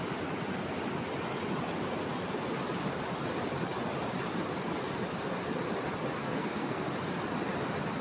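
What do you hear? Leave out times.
Dirty, foamy backwash water pouring over the edges of a rapid sand filter's concrete wash-water troughs: a steady rush of falling, splashing water. The filter bed is being cleaned by backwashing.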